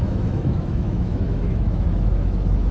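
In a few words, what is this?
rumble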